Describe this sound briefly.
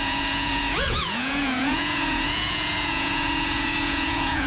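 Motors and propellers of a Cinelog 35 cinewhoop FPV drone whining steadily in flight.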